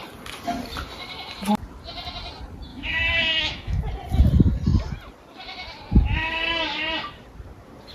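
A goat bleating, about three calls, with a couple of low thuds between them.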